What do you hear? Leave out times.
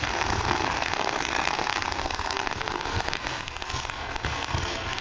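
Fireworks display going off: a loud, dense, continuous crackle of many small explosions, with no separate big bangs standing out.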